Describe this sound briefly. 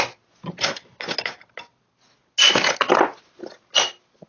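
Metal handling noises at a bench vise: knocks, clanks and scrapes as cast-iron blower parts, the vise and locking pliers are handled.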